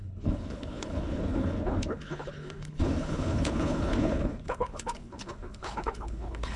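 Chickens clucking in short calls over a steady rumbling noise, with a couple of sharp knocks.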